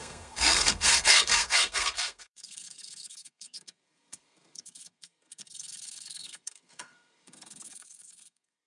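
Hand hacksaw cutting a metal plate held in a vise, taking small trimming cuts around a tight curve. A run of loud rasping strokes about half a second in, then fainter stretches of sawing that stop shortly before the end.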